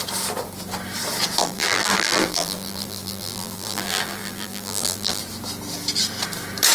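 Card and craft items being handled on a table: scattered small clicks and taps, with a louder short clatter near the end.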